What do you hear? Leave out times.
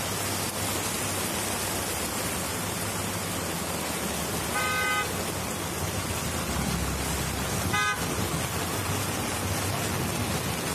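Steady rush of heavy rain and road traffic, with vehicle horns tooting briefly a few times.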